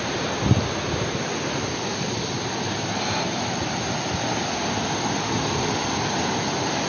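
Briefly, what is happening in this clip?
Steady rushing of flowing water, an even hiss that holds its level throughout.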